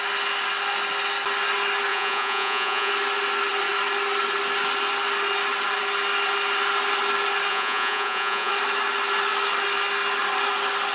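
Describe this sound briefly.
Bandsaw running and cutting a curve through a thick pine block, a steady hum under the sound of the blade in the wood.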